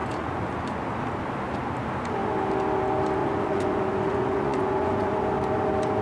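A distant steady horn chord of several notes sounds briefly at the start, stops, then sounds again from about two seconds in over a constant low rumble. Faint, scattered ticks of a cat crunching a mouse come from the bowl.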